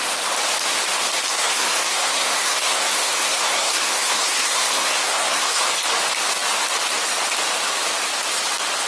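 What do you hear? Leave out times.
Light rain falling steadily: an even hiss with the sharp ticks of single drops landing here and there.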